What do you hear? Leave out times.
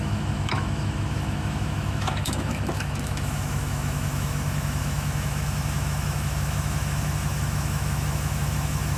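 Geoprobe direct-push drill rig running steadily, its engine and hydraulics working as the drive head is lowered.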